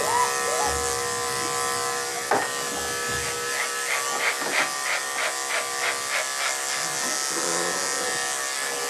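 Andis five-speed electric dog clipper with a 7 blade running steadily, a buzzing hum, as it clips a dog's coat. There is one sharp click about two and a half seconds in.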